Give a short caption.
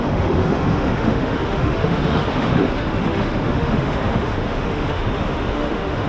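Steady wash of ocean surf breaking on the jetty rocks, with wind on the microphone.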